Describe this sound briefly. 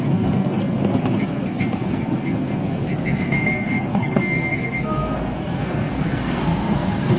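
Narrow-gauge passenger carriage running along the track, heard from aboard: a steady rumble of wheels on rail.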